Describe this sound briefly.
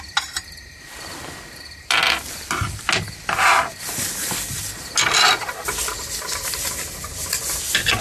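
Small plastic parts of a toy eye model clicking and clinking as they are handled and fitted together by gloved hands, with soft rubbing between the clicks.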